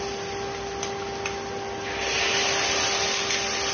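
Watery marinade hits hot oil, fried onions and spices in a pressure cooker and sets off a loud sizzle about two seconds in, after a few light scrapes of a spoon against the bowl. An induction cooktop hums steadily underneath.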